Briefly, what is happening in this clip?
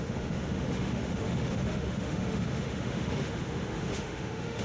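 BB 63000-class diesel-electric shunting locomotive running as it hauls a short train past: a low engine rumble that builds as it approaches, is loudest as it goes by and slowly eases off.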